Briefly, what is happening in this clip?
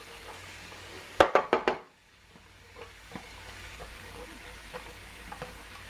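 Sliced mushrooms sizzling in butter in a nonstick frying pan.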